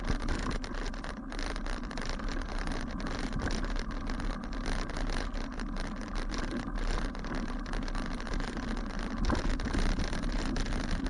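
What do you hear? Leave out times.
Bicycle riding over a rough dirt and grass path, heard through a camera mounted on the bike: steady tyre noise with a constant patter of small rattles and knocks from the bike shaking over the bumpy ground.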